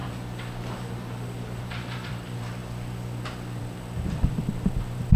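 Council-chamber desk microphone picking up a steady electrical hum and a few faint clicks, then handling bumps from about three and a half seconds in, the loudest a sharp thump near the end.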